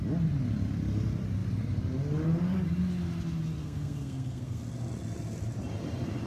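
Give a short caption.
A procession of motorcycles riding past one after another at low speed, their engines running in a continuous rumble. Several pass close by, each with its engine note dropping in pitch as it goes past.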